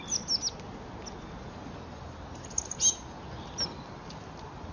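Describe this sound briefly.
Small songbird chirping.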